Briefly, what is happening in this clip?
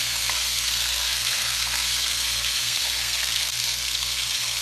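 Hot cooking oil sizzling steadily in a pan as tilapia fries.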